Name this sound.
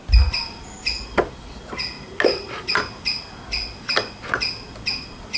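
bird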